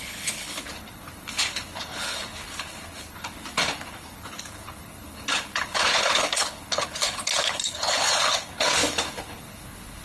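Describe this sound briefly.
HP LaserJet P3015 laser printer's mechanism clattering and clicking in irregular bursts.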